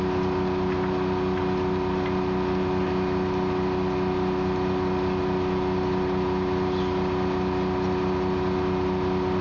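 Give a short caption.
Corley circle sawmill running with its head saw spinning free, not in the wood: a steady mechanical drone with several held tones that does not change.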